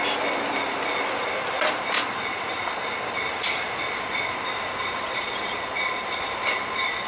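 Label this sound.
crossing bell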